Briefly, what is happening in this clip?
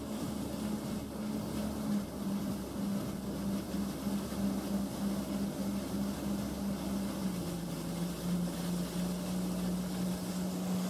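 Sea-Doo jet ski engine running at steady speed over a steady rush of wind and water. Its even engine tone settles lower in pitch in small steps.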